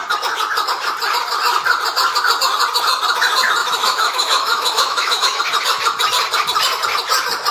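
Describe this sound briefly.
Several caged chukar partridges giving their soft, rapid chattering call (hıngırma), a dense run of quick notes.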